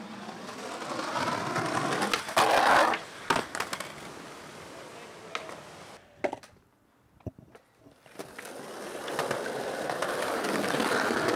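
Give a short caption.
Skateboard wheels rolling on pavement with sharp pops and board clacks from tricks.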